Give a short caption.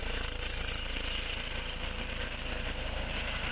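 Eurocopter EC135 air ambulance helicopter running at full power as it lifts off and hovers: twin turbine engines and main rotor with a steady high whine over a deep, continuous rumble.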